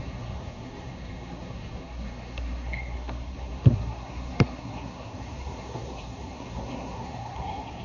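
Steady low outdoor rumble with wind on the microphone, two sharp knocks close together about four seconds in, and a few faint high peeps from ducklings.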